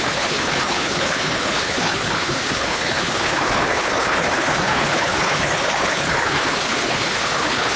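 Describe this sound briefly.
Creek water rushing steadily over a rocky riffle, small rapids of white water splashing over the stones.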